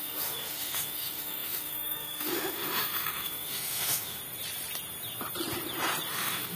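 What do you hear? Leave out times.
Granular fertilizer (Meroke MKP mixed with Calnit) being scattered by hand onto damp leaf litter around a durian tree: light scattered ticks and rustles, over a steady drone of insects.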